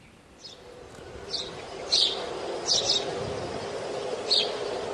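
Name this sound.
birds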